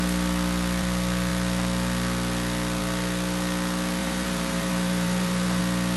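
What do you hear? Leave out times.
Steady electrical mains hum with a stack of overtones on the recording line.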